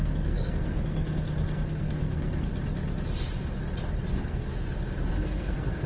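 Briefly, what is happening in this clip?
Diesel engine of a 1997 Isuzu Cubic KC-LV380L city bus, heard from inside the cabin while under way.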